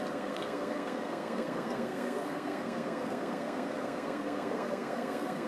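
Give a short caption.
A steady, even background noise with a person faintly chewing a large mouthful of bacon cheeseburger, and a few soft clicks.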